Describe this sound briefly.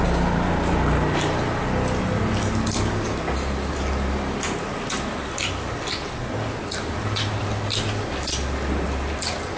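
Fingers squishing and mixing rice with egg curry, and close-up wet chewing.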